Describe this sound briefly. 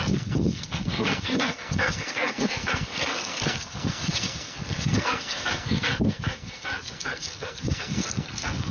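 Belgian Tervuren dogs close to the microphone, breathing and moving about.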